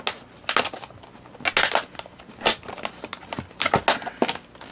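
Plastic takeout food container being opened by hand: the lid cracks and snaps in a series of sharp clicks, with plastic crinkling between them.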